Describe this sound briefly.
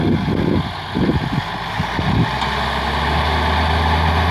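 Massey Ferguson 6180 tractor's diesel engine running steadily under load as it pulls a four-furrow plough through the soil.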